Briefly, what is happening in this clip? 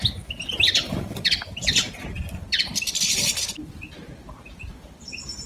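A flock of captive European goldfinches and Eurasian bullfinches chirping and twittering in quick bursts, with the flutter of wings as birds fly about and squabble.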